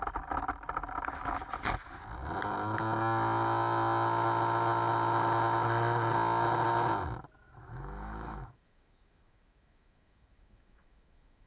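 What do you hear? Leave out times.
Motor of a small radio-controlled boat whirring in short on-off spells, mixed with sharp clicks and knocks.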